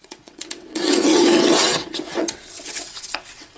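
Paper trimmer cutting through cardstock. A few light clicks come first, then a rasping slide of about a second as the blade runs down the rail. Paper rustling and small knocks follow as the cut piece is shifted.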